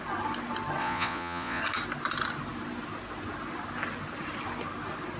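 A metal teaspoon clinking lightly against a drinking glass: a few scattered sharp clicks, with a quick cluster of them about one and a half seconds in, over a faint steady hum.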